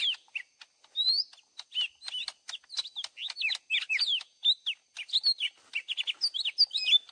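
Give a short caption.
Two leafbirds (cucak ijo mini) calling back and forth in rapid, sweeping chirps, as if fighting: a mixed lure recording for trapping this bird.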